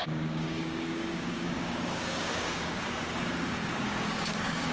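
Steady engine drone with a low, even hum, and a brief sharp click about four and a half seconds in.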